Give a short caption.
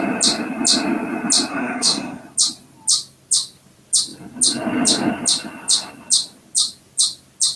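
A bird calling.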